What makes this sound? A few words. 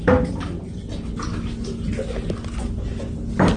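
knock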